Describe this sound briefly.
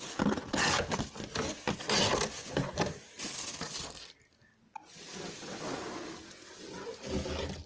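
Cardboard box and plastic wrapping scraping, crinkling and knocking as a box fan is pulled out of its carton.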